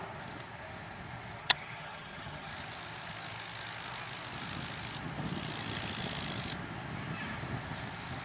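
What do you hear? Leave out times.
Wind rushing on the microphone: a steady hiss that swells and drops off abruptly several times over a low rumble.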